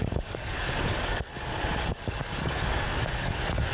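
Heavy articulated truck's diesel engine running low and steady as the lorry creeps through a tight turn, with scattered short, sharp crackles over it.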